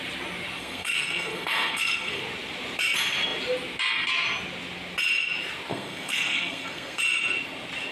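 Hammer striking metal in a loom workshop: about ten sharp, ringing clinks, irregularly spaced at roughly one a second.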